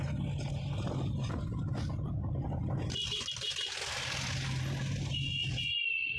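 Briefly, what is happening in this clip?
Motorcycle engine running steadily under way, with wind noise on the microphone.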